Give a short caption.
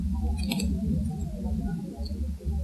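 Heavily noise-reduced woodland field recording: a steady low rumble and hiss.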